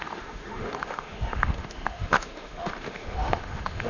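Indistinct voices with footsteps and scattered short clicks.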